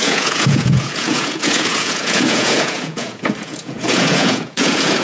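Tissue paper, some of it waxed, crinkling and rustling in several bouts as a sneaker is pulled out of its box, with a short dull thump about half a second in.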